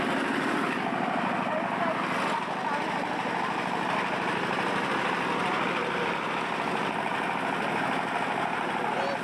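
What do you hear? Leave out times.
Procession crowd: many voices talking at once in a steady, dense murmur, over a constant droning hum.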